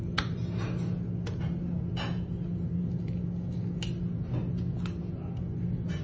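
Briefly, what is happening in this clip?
Knife filleting small fish on a plastic cutting board: scattered light clicks, taps and scrapes of the blade against the board and through the fish. Under it runs a steady low machine hum.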